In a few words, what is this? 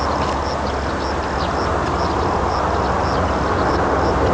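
diesel train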